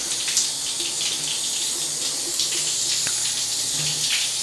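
Handheld shower sprayer running steadily, its water spraying onto and through a dog's wet coat as the conditioner is rinsed out.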